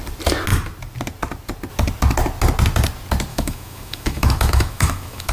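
Typing on a computer keyboard: a run of irregular key clicks, with a brief pause about two thirds of the way through and an occasional harder keystroke.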